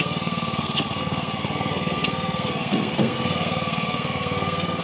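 Tractor engine running steadily under way, with a steady high whine over its even low beat and a few light rattles.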